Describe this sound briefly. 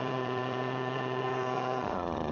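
Echo PB-2620 handheld leaf blower's small two-stroke engine running steadily.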